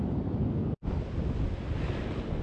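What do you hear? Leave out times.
Surf washing up the beach with wind buffeting the microphone, a steady noisy rush strongest in the low end.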